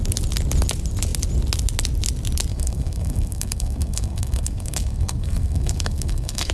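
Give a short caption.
Fireplace fire crackling: frequent irregular sharp pops and snaps over a low steady rumble of the flames.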